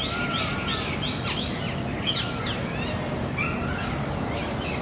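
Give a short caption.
Small birds chirping and trilling over a steady background hiss.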